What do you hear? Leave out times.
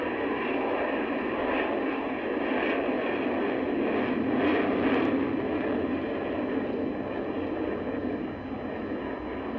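Sukhoi Su-30 twin-engine fighter jet in flight overhead.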